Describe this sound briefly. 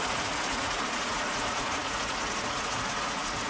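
Chicken adobo simmering in a frying pan: a steady sizzle and bubbling of the pieces in their sauce.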